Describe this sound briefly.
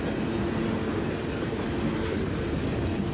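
Freight train's boxcars and flatcars rolling past close by: a steady rumble of steel wheels on the rails with a rhythmic clickety-clack.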